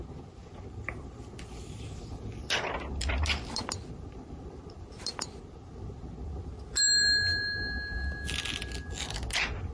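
Hands handling a new Samsung Galaxy S22 Ultra phone on a table: several sharp clicks and taps and some rustling. About six and a half seconds in comes a single ringing ding that fades over a second or two.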